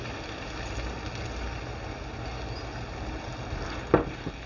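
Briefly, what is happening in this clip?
Tomato and pepper gravy simmering in a frying pan, a steady bubbling over a low hum.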